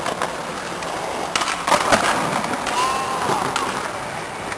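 Skateboard wheels rolling on concrete, broken by sharp clacks of the board striking the ground, the loudest cluster about two seconds in and a few lighter ones around it.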